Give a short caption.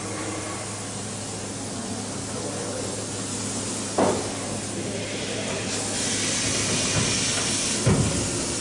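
Steady hiss of compressed air from a pneumatic tool and its air hose, swelling and easing, over a low hum, with a few sharp metallic knocks.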